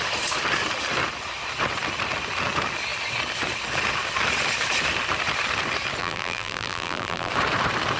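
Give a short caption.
Running noise of a train heard from on board, with wheels on rail and wind.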